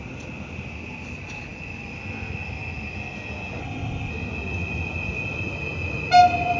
Sound effects > Vehicles
"Elron" electric train arriving at a train stop and braking. Recorded with my phone.
railway, electric, passenger-train, stop, squeak, train-stop, rail, brake, electric-train, locomotive